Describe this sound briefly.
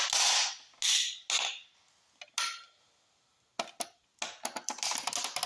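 A toy Chevrolet Camaro model car creaking and cracking under the weight of a bare foot.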